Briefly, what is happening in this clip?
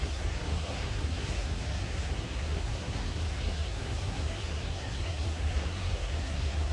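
Steady outdoor background noise.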